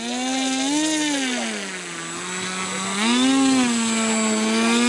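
Radio-controlled foam model airplane's motor and pusher propeller running on the ground, rising in pitch as the throttle opens. The pitch sags about two seconds in, climbs again a little past three seconds and then holds steady.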